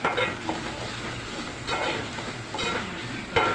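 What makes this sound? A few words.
frying food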